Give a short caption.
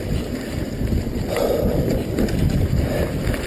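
A mountain bike rolling fast over a dirt trail, heard from a head-worn camera: wind buffeting the microphone, with irregular low thumps and rattles as the bike goes over bumps.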